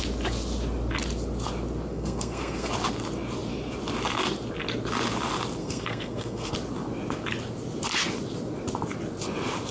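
Bernese mountain dog chewing and gnawing a tennis ball, irregular crunches and clicks of teeth on the ball as it tears at the felt cover; the sharpest crunches come about four and seven and a half seconds in.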